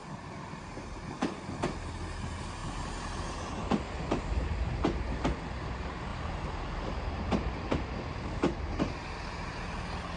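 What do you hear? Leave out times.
Turbo diesel multiple unit passing close by, its engine rumbling and its wheels clacking sharply over rail joints and points, often in pairs.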